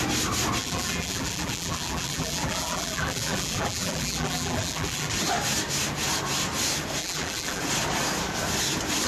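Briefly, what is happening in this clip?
Hand rubbing strokes on the painted steel legshield of a Vespa PTS 100.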